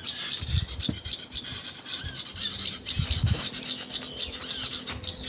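Small songbirds chirping with many quick, repeated arching notes: prenjak calls, from the trapping lure and birds around the limed sticks. A few dull low thumps of footsteps and branches come about half a second in and again near the middle.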